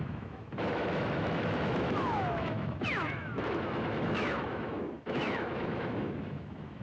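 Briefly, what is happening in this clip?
Loud, continuous small-arms gunfire in long stretches broken by short pauses, with several short falling whistles over it.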